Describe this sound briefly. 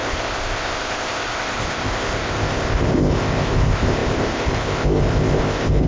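Steady rain hiss.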